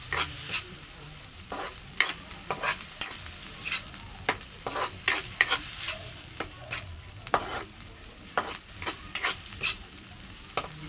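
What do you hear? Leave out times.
Hotdog slices and corned beef sizzling in a wok while a metal spatula stirs and scrapes them, with frequent irregular clinks of the spatula against the pan over a steady frying hiss.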